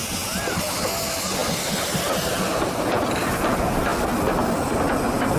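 Steam locomotive venting steam from its cylinder cocks: a steady hiss that holds the whole time.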